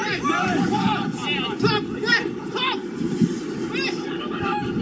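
Voices of players and onlookers shouting and calling out during a football match, over a low steady rumble.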